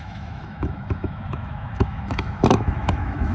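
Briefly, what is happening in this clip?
Plastic clips of a robotic lawnmower base station cover being pried apart with a small screwdriver: scattered light clicks.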